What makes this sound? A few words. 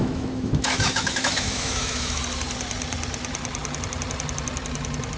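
car engine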